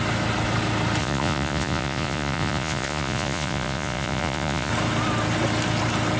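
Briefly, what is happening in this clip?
A steady low motor hum over a wash of water noise, with a few faint splashes from dogs wading in a shallow stream.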